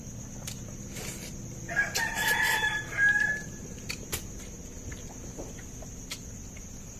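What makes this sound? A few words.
rooster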